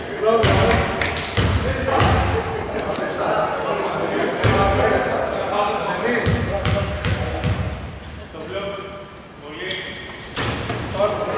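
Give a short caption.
A basketball bounced on a hardwood court by a player at the free-throw line, in repeated short impacts, with voices over it.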